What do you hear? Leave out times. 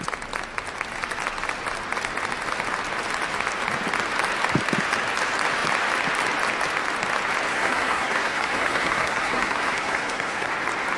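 A large congregation applauding.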